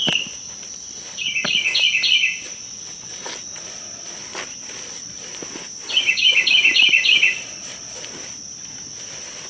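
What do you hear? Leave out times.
A steady high insect buzz.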